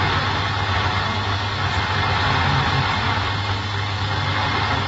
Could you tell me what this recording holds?
tube radio shortwave longwave noise interference hiss faint broadcast 2
Another faint broadcast signal with interference and some hiss, captured on an old tube radio with a long antenna.